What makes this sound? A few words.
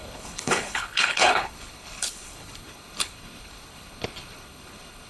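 plastic lid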